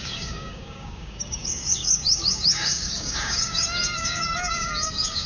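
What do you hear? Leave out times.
Birds chirping and calling.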